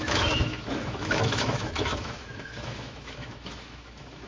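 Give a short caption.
Soft calls of young tinamou chicks.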